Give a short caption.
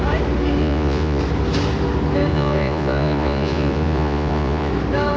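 Steady low drone of a diesel passenger train idling at the platform, with people's voices over it.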